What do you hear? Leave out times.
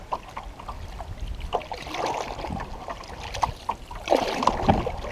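Water splashing and gurgling around a canoe under paddle, in irregular strokes over a low rumble.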